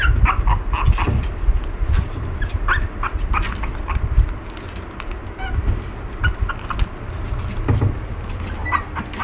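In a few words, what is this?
puppy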